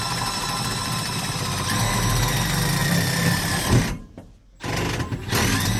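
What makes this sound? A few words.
cordless drill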